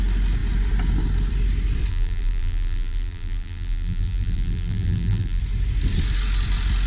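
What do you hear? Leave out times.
Ford 7.3-litre Powerstroke turbo diesel V8 idling steadily.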